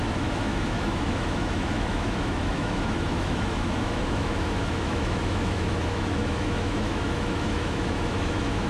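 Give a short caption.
Heavy truck's diesel engine labouring uphill, heard from inside the cab as a loud, steady drone.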